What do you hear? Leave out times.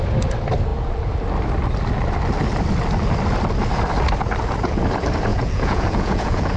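Wind buffeting the microphone and mountain bike tyres rolling over a dirt trail, with brief knocks and rattles from the bike over bumps.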